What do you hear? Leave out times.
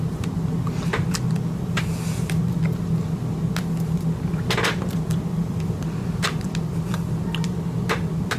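Irregular light clicks and slaps of hands striking and brushing each other as a person signs, a few sharper than the rest, over a steady low hum.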